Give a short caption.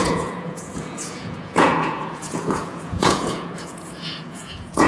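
Tennis rally in an echoing indoor hall.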